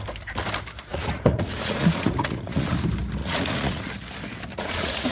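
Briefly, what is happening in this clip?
Trash being rummaged through by hand: plastic bags and empty plastic water bottles crinkling and crackling, with irregular knocks and clicks.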